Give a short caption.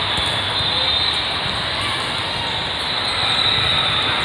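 Steady din of a crowded indoor volleyball hall during a rally.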